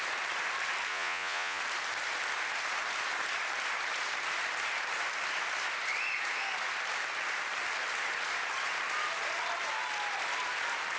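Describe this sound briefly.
Theatre audience applauding steadily through a curtain call.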